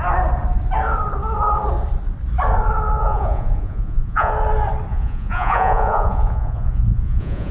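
Beagles baying on a rabbit chase: about six long, drawn-out calls, each lasting around a second, with short gaps between them.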